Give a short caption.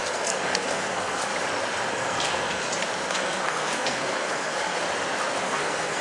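Steady rain falling: an even hiss with scattered sharp taps of drops at irregular moments.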